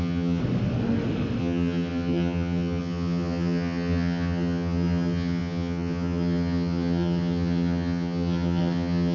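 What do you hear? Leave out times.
Engines of a field of open-wheel single-seater race cars running at low revs as they roll into their grid slots, several engine notes overlapping in a steady din.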